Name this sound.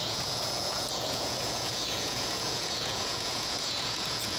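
steam locomotive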